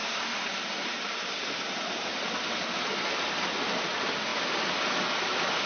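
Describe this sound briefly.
Märklin H0 model trains rolling along metal M-track: a steady rushing noise of wheels on the rails, with faint motor hum now and then.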